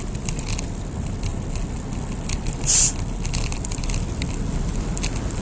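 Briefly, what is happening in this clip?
Wind rumbling over an action camera on a bicycle speeding downhill, with road noise and scattered rattling clicks from the bike on rough tarmac.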